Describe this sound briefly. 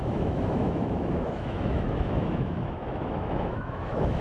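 Wind buffeting the microphone of a camera carried on a paraglider in flight.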